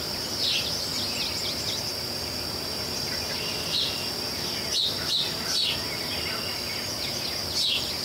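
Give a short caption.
Woodland ambience: a steady high-pitched insect drone.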